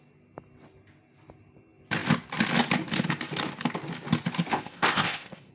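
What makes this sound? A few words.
rustling vegetables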